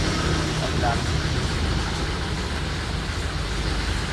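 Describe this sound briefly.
Steady low hum of vehicle engine noise and street traffic, with brief faint voices a couple of times.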